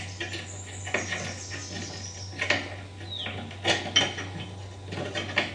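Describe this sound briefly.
Irregular metallic clinks, knocks and short scrapes as the cutter V-belt and its steel belt guide are worked around the pulleys on a Greenfield ride-on mower's deck. A steady low hum sits underneath.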